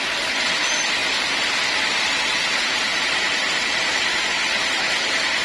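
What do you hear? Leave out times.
Sawmill machinery running steadily.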